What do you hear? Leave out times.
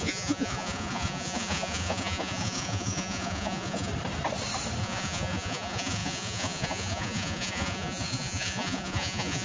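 Passenger train coach running along the track, heard from an open window: a steady rumble with wheel-on-rail noise.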